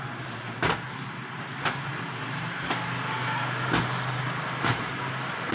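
Sharp slaps of cloth against a bed, six in all, about one a second, over a steady low hum, as bedding is beaten and straightened by hand.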